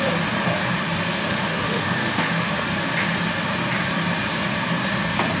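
Steady low machine hum, with two light knocks of a utensil against a pot as spaghetti is stirred, about two and a half and five and a half seconds in.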